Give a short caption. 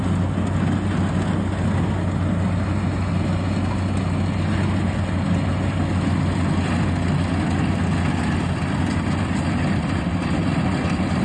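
Yanmar combine harvester's diesel engine running steadily as it harvests rice.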